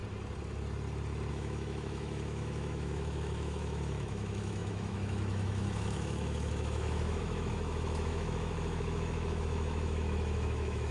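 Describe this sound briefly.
Kubota utility vehicle's engine running steadily under load as it pulls on a winch cable to drag a hung-up tree, its pitch shifting a few times.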